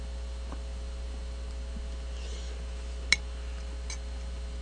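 Steady low electrical mains hum, with a few faint clicks and one sharper click about three seconds in.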